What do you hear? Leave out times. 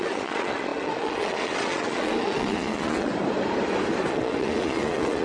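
Freight train cars rolling past at close range: a steady rumble and clatter of steel wheels on the rails, with a constant ringing tone under it.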